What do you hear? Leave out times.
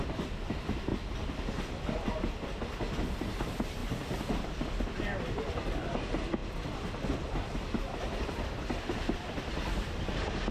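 Passenger train rolling along the track, heard from aboard: a steady rumble of wheels on rail with the clickety-clack of rail joints.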